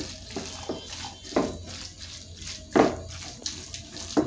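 Spatula stirring and scraping a thick egg and mixed-dal mixture in a pan, in irregular strokes, the loudest about one and a half and three seconds in.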